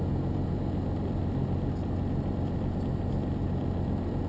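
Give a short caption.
Diamond DA-20 light aircraft's piston engine and propeller running steadily at low taxiing power.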